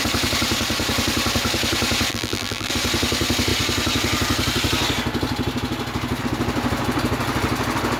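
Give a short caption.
An engine-driven homemade circular saw bench ripping a trembesi (rain tree) log lengthwise. The engine runs steadily under load beneath the hiss of the blade cutting through the wood.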